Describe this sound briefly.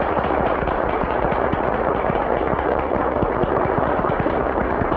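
Audience applauding.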